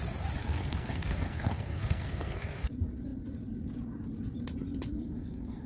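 A steady rushing noise of wagon wheels rolling along a wet road cuts off suddenly about two and a half seconds in. Then a wood fire burns quietly in a steel wheel-rim fire pit, with a few sharp crackles.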